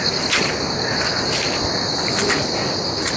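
Insects trilling: a steady high-pitched pulsing trill, with a few faint clicks over it.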